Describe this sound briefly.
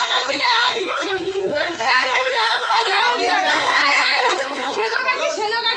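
Several people talking over one another in lively group chatter.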